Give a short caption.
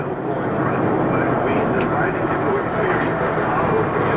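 Steady engine and wet-road tyre noise heard inside a truck cab, with indistinct radio talk running underneath.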